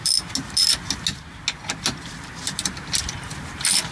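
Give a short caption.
Hand socket ratchet clicking in short, irregular runs as a bolt is tightened.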